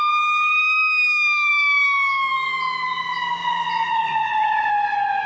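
Ambulance siren sounding a slow wail: one long tone that climbs slightly for about a second, then glides steadily down in pitch.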